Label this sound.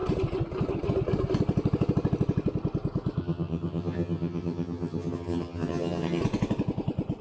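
boat engine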